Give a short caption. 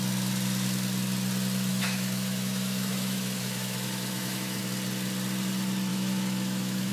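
A machine engine running steadily at one constant pitch while a yacht on its cradle is hauled along the slipway rails.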